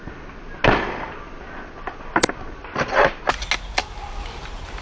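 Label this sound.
airsoft rifle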